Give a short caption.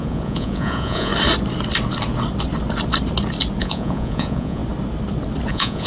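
A person eating with chopsticks.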